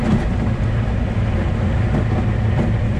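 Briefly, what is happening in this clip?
Cessna 172 engine running steadily at low power, heard in the cabin during the flare and landing.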